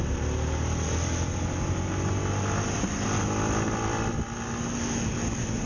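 Motorcycle engine running at road speed, with wind rushing over the microphone. The engine note dips briefly about two-thirds of the way through, then runs on steadily.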